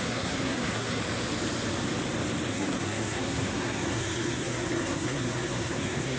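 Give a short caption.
Water gushing from a burst drinking-water main: a tall jet shooting up and crashing back down onto earth and gravel, making a steady rushing noise.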